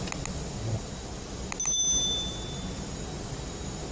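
Two light clicks, then a quick cluster of clicks followed by a single high, bell-like ding that rings out and fades over about a second.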